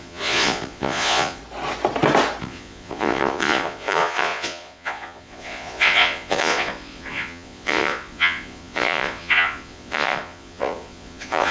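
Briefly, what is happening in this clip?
IKEA SAMLA clear plastic storage box and lid being handled while small glass jars are set down inside it.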